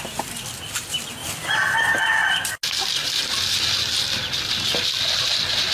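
A rooster crows once, a call about a second long, a little before the middle. The sound then cuts out for an instant, and a steady hiss with small rustles and clicks follows.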